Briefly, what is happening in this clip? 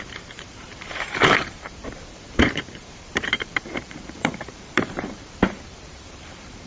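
Gear being handled in an aluminum fishing boat: crinkling of a plastic lure package and a plastic tackle box being folded shut, with a scattering of sharp knocks and clicks.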